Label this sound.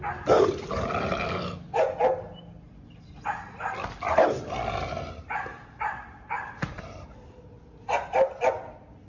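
dog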